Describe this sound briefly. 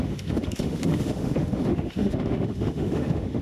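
Wind buffeting the microphone in the open, with the footfalls of runners on a tarmac lane and faint voices.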